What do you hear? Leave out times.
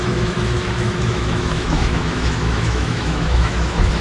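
Basset hound puppy gnawing and licking at a bone held in its paws.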